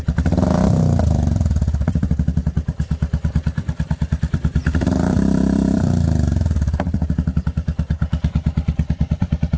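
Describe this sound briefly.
Royal Enfield Classic 350's 349 cc single-cylinder engine running through an aftermarket KP Performance single-barrel stainless silencer, with a slightly heavy exhaust note.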